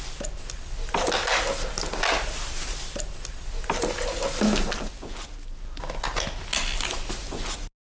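Thin plastic water bottle crinkling and crackling in the hand as it is lifted and drunk from: irregular sharp crackles and clicks. The sound cuts off suddenly near the end.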